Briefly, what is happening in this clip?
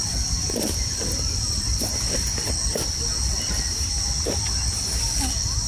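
Steady high-pitched chorus of insects, over a low rumble of outdoor background noise, with a few faint clicks.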